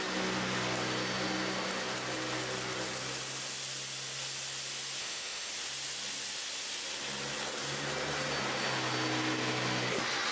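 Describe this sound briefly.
Dyson Ball Animal 2 upright vacuum cleaner running on its max setting, a steady high whine over a rush of suction, as it is pushed over rice on carpet.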